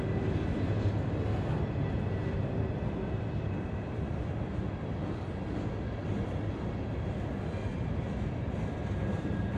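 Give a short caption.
Loaded freight cars rolling past on a curve: a steady rumble of steel wheels on rail.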